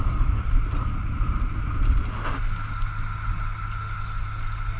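Water jetting from a fire truck's ladder-pipe nozzle as a steady spray, over a steady low rumble and a faint steady whine. There is a brief louder rush about two and a half seconds in.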